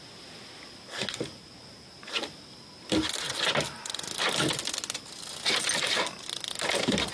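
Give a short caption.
A Boston terrier's metal collar tags jingling and clinking in irregular bursts as the dog moves about and noses at the cicada, with clicks of its claws on the deck boards.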